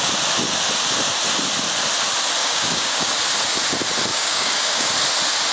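Steady rush of a waterfall, two falls plunging from a rock face into a pool, as a continuous even hiss. Irregular low rumbles of wind on the microphone run through it.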